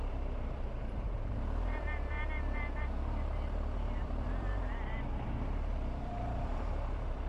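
Motorcycle ridden slowly in second gear through dense city traffic: a steady low engine-and-wind rumble, with the surrounding traffic around it.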